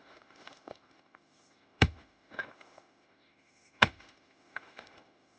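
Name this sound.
chopping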